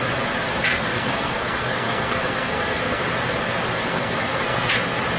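Electrolux LTM16 Direct Drive top-load washing machine spinning its basket with a load of clothes: a steady whir over a low hum, the spin that drains the wash water before the first rinse fill. Two light clicks, about half a second in and near the end.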